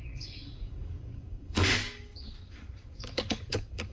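A single shot from a Kral Puncher PCP air rifle about two seconds in, one sharp crack, with the pellet striking a motorcycle helmet 10 m away. Near the end come several quick light clicks as the rifle is handled.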